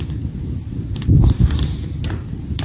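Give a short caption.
Stainless steel camp percolator being handled, its lid and basket clinking and knocking.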